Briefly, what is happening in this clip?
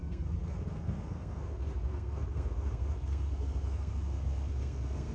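Cammed 6.2-litre LS3 V8 of a 2010 Camaro SS with long-tube headers, just started and idling steadily. It has an exhaust leak at a header, where a header bolt is missing.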